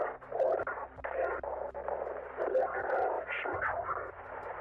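A rough, distorted voice speaking in halting phrases, band-limited as if heard over a radio, with a steady low hum underneath.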